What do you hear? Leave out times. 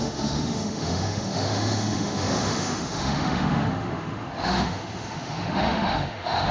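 Diesel engine of a heavy tractor-trailer truck running under load as it drives through a flooded, muddy dirt track.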